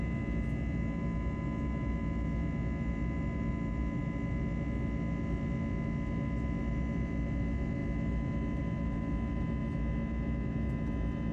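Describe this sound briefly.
Steady cabin noise of an Airbus A321neo: a deep engine and airflow rumble with several constant high whining tones over it, unchanging throughout.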